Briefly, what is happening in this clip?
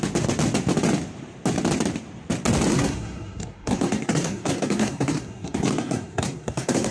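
Aerial fireworks shells bursting in rapid succession.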